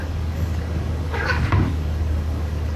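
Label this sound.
cat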